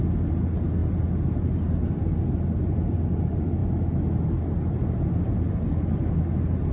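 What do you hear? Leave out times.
Steady low cabin rumble aboard a Boeing 737-900 airliner.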